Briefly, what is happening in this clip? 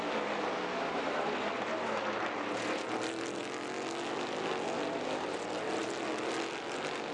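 Race car engines running hard as a stream of cars laps through a corner: a continuous loud engine sound whose pitch rises and falls over and over as the cars brake, downshift and accelerate past.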